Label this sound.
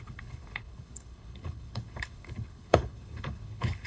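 hose fitting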